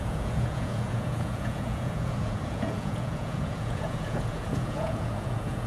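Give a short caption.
A steady low engine hum, like a motor vehicle idling, under a wash of water noise, with a few brief knocks and splashes.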